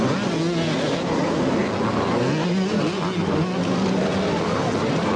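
Several two-stroke motocross bikes racing, their engines revving up and down with each gear change.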